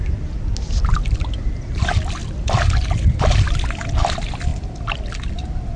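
A child's hand splashing and scooping pond water at the water's edge, in a run of quick splashes from about one and a half seconds in to about four and a half.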